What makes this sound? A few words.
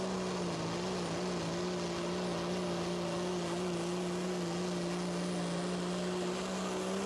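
diesel truck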